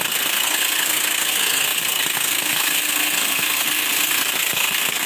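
Pneumatic impact wrench running continuously, driving the spindle of a truck airbag fitting tool to compress a suspension airbag, a steady hiss with a rattle of rapid knocks beneath it.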